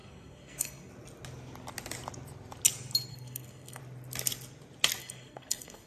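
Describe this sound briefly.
Eating at a table: chewing and biting, with scattered light clicks and taps of a fork against a plate.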